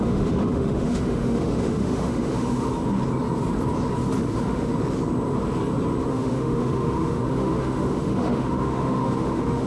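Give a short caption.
Electric commuter train running along the line, heard from on board: a steady rumble of wheels on rail with a faint steady hum.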